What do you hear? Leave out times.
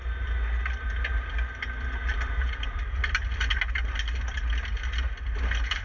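BMW E30 318i rally car's four-cylinder engine heard from inside the stripped cabin, revving up and falling back as it is driven hard on a dirt stage, over a heavy rumble of road and wind noise. Sharp knocks and rattles from the gravel road and the bare shell run through it.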